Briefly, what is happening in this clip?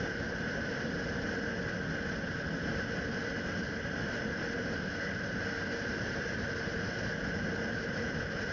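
Motorcycle cruising at a steady speed: the engine runs evenly and wind rushes past the handlebar-mounted camera, with a steady high whine over it.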